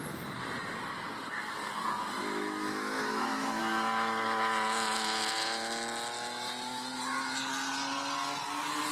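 Race car engine running hard on the circuit, its pitch climbing as it accelerates, with a short dip about five and a half seconds in before it climbs again.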